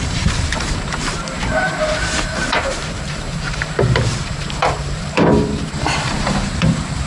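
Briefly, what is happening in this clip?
Scattered metallic clicks and knocks of a hand tool and fittings on a filter housing of a stopped excavator diesel engine during filter servicing.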